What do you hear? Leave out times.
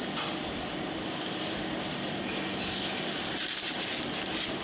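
Steady hum of kitchen ventilation.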